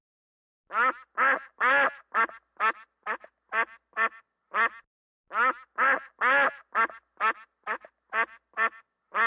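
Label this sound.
duck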